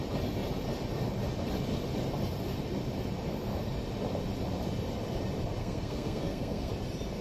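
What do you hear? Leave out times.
LHB passenger coaches of an Indian Railways express train rolling slowly past, a steady rumble of wheels on the rails.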